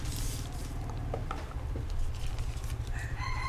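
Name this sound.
rooster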